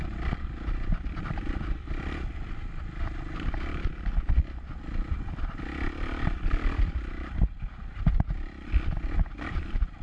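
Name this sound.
dirt bike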